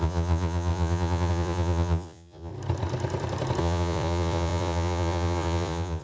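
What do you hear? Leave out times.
Janome domestic sewing machine stitching a side seam through several layers of oilcloth: a few short stop-start bursts first.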